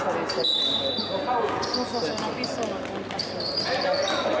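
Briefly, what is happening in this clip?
Live basketball play on a hardwood court: the ball bouncing and players' feet on the floor, with two short high-pitched chirps.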